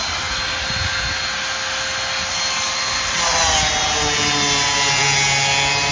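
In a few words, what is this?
power tool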